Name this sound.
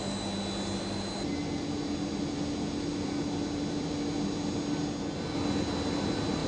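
tram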